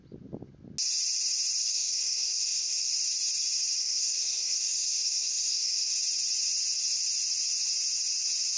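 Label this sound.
insects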